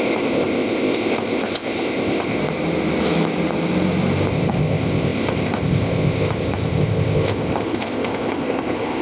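TIG welding arc on DC electrode negative with triangle-wave pulse, melting a flux-coated aluminum stick electrode as filler on aluminum: a steady arc hiss and buzz with a faint regular tick about twice a second from the pulsing current.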